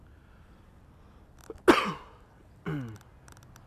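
A person close to the microphone coughing twice, a sharp, loud cough about two seconds in and a weaker one a second later, each falling in pitch.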